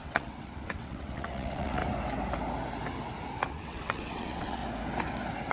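Footsteps crunching on a gravel path, about two steps a second, over a steady low rumble.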